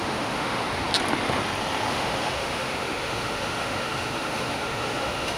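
Chrysler 300 sedan pulling up slowly and idling, a steady rushing engine and road noise. One sharp click about a second in.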